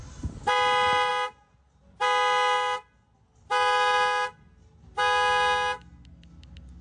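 Honda Odyssey minivan's car alarm set off from the key fob: the two-note horn sounds four times, each honk under a second long and about a second and a half apart, then stops.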